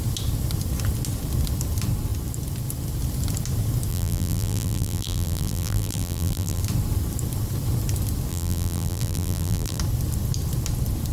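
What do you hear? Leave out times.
Wood fire burning in a fireplace: a steady low rumble with frequent irregular crackles and spits from the burning logs.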